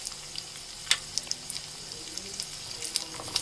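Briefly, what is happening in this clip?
Chopped onions frying in hot ghee in a small wok: a steady sizzle with many small crackles.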